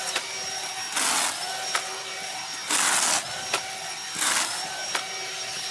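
Worx 20V Jawsaw cordless electric chainsaw running steadily while its chain cuts through small branches four times, about every second and a half. Each cut is a short, loud burst of noise, and the motor's whine climbs back up in pitch after each one as the load comes off.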